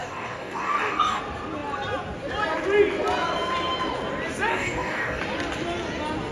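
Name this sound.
referee whistle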